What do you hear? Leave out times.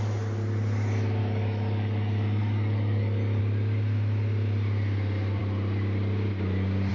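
Renault truck's diesel engine running hard under load as the truck pulls through deep mud.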